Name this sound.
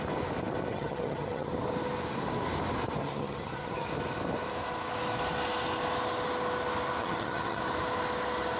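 machinery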